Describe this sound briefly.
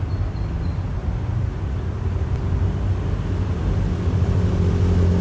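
Distant diesel-electric locomotive running light.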